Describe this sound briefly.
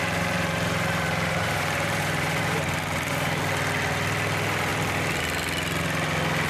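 Yanmar YM2700 small tractor's diesel engine running steadily at low speed while it tows a loaded trailer.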